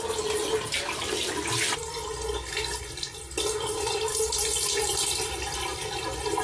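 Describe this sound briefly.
Bathroom tap running into a sink.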